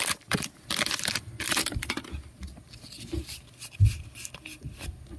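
Foil wrapper of a Magic: The Gathering booster pack being torn open and crinkled, loudest at the start, with a few shorter crinkles over the next two seconds. After that, only faint ticking and rustling of trading cards being handled.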